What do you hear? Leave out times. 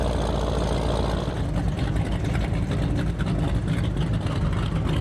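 Offshore powerboats' big twin engines rumbling at low speed through a harbour: an Apache 41, a Donzi 43zr and a Cigarette 42x go by one after another.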